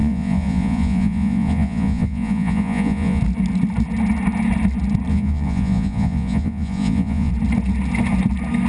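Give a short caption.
Rigid inflatable speedboat running at high speed: a steady, loud engine drone with rushing water and spray from the hull cutting through the sea.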